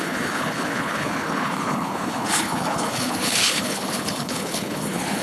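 Dry fallen leaves crackling in brief bursts as a young long-tailed macaque pulls at them, the loudest about three and a half seconds in, over steady outdoor background noise, with one sharp click near the end.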